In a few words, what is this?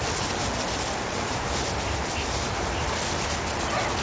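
dog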